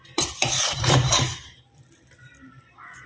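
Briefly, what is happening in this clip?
Metal spatula scraping and clinking against the inside of a metal pressure cooker while mixing cooked rice.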